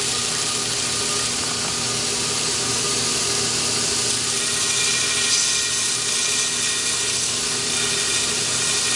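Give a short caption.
Electric grinding wheel and shop dust collector running steadily, with the grinding wheel trimming the fiberglass on a longbow's take-down tenon. The motor hum and grinding hiss hold even throughout, shifting a little as the work is pressed to the wheel.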